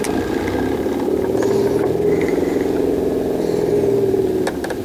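Engine of a passing motorboat, growing louder and then fading away, with a couple of light clicks.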